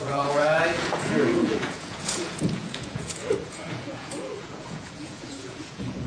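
Courtroom room sound: a drawn-out wavering voice in the first second, then low murmuring and faint shuffling and rustling of people moving about.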